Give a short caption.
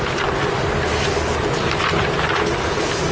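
Paper pages of a hardbound sketchbook turned by hand.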